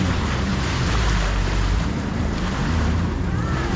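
Sea-Doo GTX jet ski running at speed over ocean chop: a steady engine drone under rushing water, spray and heavy wind noise on the microphone. The engine pitch dips and shifts about three and a half seconds in.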